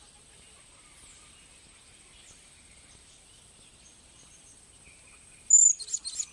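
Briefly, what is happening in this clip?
Blue-crowned hanging parrot (serindit) chirping.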